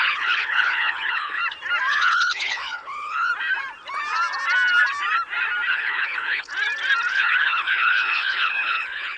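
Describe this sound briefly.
A flock of gulls calling.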